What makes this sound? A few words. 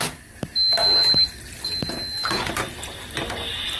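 ladle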